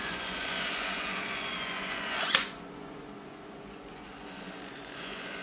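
Stretch-release adhesive strip under an iPhone XR battery squealing as it is slowly pulled and stretched out, the squeal falling in pitch. It ends in a sharp snap nearly two and a half seconds in. A second stretching squeal starts in the last couple of seconds.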